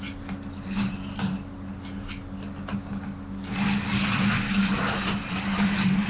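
A slot car's small electric motor whirring as the car runs on the track for about three seconds, starting a little past halfway. Before it there are a few scattered light clicks, over a steady low hum.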